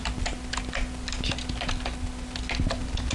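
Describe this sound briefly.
Computer keyboard being typed on: a run of irregular keystrokes as a customer code is entered, over a faint steady hum.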